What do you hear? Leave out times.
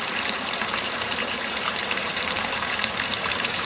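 Steady rushing of a mountain river over stones.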